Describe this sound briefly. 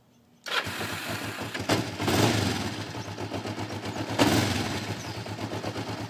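Kawasaki Ninja 500 (EX500) parallel-twin engine idling cold on part choke.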